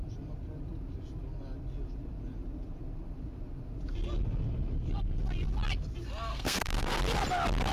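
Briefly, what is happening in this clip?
Dashcam recordings of cars driving: loud cabin and road rumble.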